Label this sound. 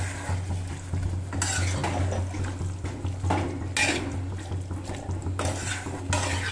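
spatula stirring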